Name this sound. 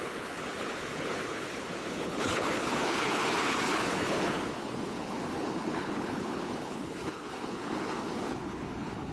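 ocean waves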